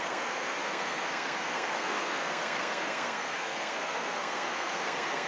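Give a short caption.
Heavy rain drumming on 80-micron UV greenhouse plastic sheeting: a dense, steady rush of drops that keeps on without let-up.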